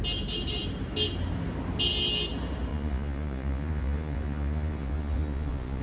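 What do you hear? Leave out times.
Street traffic: a steady low rumble of passing vehicles.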